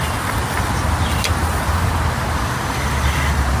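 Steady low rumble of road traffic from nearby streets, swelling a little in the middle.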